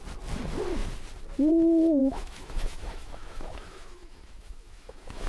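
A man's drawn-out wordless vocal sound, a single held note of under a second about two seconds in, with fainter short vocal sounds around it, as a hooked fish is fought on a bent rod.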